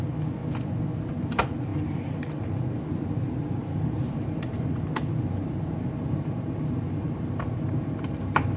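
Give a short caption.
Scattered light clicks and taps of a small screwdriver working screws into a laptop's plastic bottom cover, over a steady low hum.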